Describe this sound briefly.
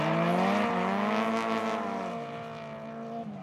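Two drift cars sliding in tandem: their engines rev up and down again and again as the throttle is worked, over the screech of tyres spinning and sliding.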